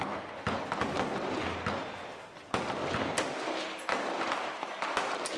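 Rifle gunshots on a shooting range: a string of sharp cracks, roughly one a second, with fainter shots in between, each trailing off in an echo.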